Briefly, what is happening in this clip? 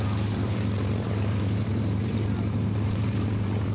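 Aerobatic propeller plane's piston engine running steadily at low power as it taxis by close after landing.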